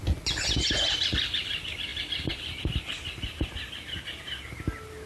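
A bird's faint call: a rapid string of high chattering notes lasting about four seconds, with a few scattered soft clicks.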